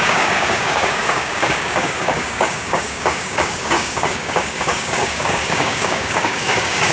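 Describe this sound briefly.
Freight wagons rolling past with a steady rumble and the clickety-clack of their wheels over the rail joints.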